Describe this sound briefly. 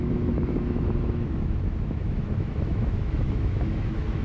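Can-Am Maverick X3 Max UTV's turbocharged three-cylinder engine running at a steady cruise over a low rumble.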